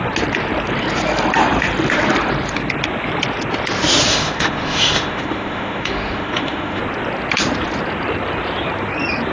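Scattered small clicks and taps from gloved hands handling an opened laptop's internal parts and a small screwdriver, with one sharper click about three-quarters of the way through and two brief soft rustles around the middle. Otherwise near silence.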